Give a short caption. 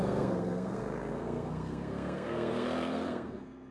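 2021 Ford Mustang pulling away and accelerating.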